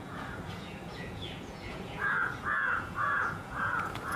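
A crow cawing five times in a quick, even series, about two caws a second, starting about two seconds in.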